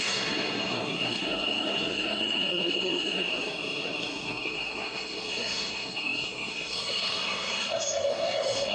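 New York City subway train wheels squealing against the rails, several shrill tones that shift in pitch over the train's rumble, with a sharp clank about half a second in.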